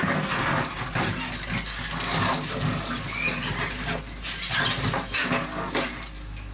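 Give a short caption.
Hydraulic excavator's engine running while its steel bucket scrapes, knocks and crunches against broken concrete slabs and rubble, with chunks of concrete clattering.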